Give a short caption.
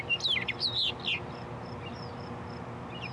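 A house finch singing in two long, rambling bouts of quick warbled chirps with a pause between.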